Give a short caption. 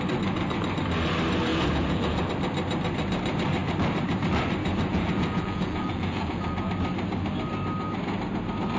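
Several Caterpillar hydraulic excavators running their diesel engines while their crusher jaws chew through a concrete overpass, with a dense rapid crackle and crunching of breaking concrete and falling rubble.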